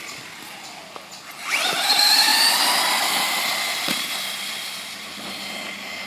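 Helion Dominus 10TR RC truggy's brushless motor and drivetrain whining. The pitch sweeps up as it accelerates about one and a half seconds in, then the whine fades steadily as the truggy speeds away.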